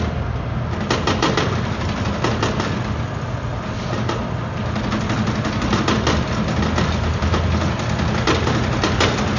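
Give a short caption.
City street traffic: a steady low engine rumble that swells and fades as vehicles pass.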